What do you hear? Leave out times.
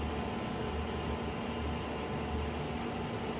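Horyong PE700 truck-mounted moving ladder lift running: the truck's diesel engine turns steadily to drive the raised ladder. It is a continuous mechanical hum with a few steady tones over a low rumble that rises and falls slightly.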